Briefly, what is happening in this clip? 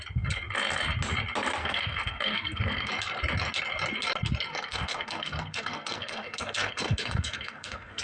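Many glass marbles rolling and clattering along wooden marble-run tracks: a continuous rolling rattle thick with small clicks as they knock against the wood and each other.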